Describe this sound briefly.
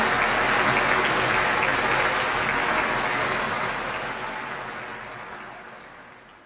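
Concert audience applauding steadily after a performance.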